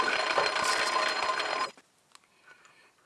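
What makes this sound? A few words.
lathe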